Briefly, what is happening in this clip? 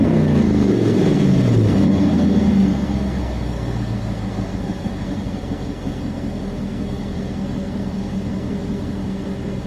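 Land Rover Defender 110's supercharged 5.0-litre V8 through its quad-tip exhaust.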